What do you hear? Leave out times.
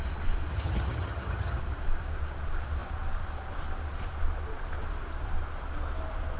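Insects chirping in rows of short, rapid pulses over a strong, fluctuating low rumble.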